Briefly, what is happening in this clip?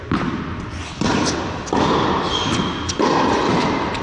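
Tennis rally on an indoor hard court.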